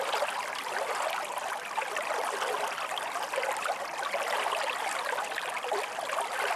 Lithuania, Anyksciai, at Voruta mound
spring stream downhill ancient Voruta mound